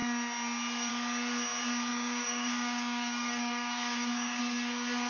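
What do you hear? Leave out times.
Corded electric detail sander running at a steady, even hum, its pad sanding down the painted front body panel of an E-Z-GO golf cart to take off tiger-striped paint before repainting.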